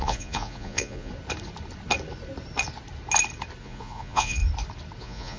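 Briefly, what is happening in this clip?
Rock pigeon pecking seed mix from a glass jar.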